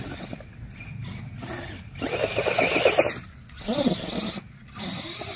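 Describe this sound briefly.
Brushless electric motor of a Traxxas Bandit RC car whining in repeated bursts of throttle, its paddle tires churning snow.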